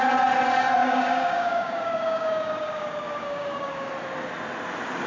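Fire engine siren winding down: one long tone sliding slowly lower and fading out over about four and a half seconds. Road noise of the passing engine rises near the end.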